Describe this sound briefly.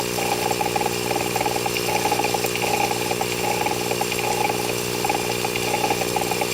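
Underwater sound picked up through a diving camera's housing.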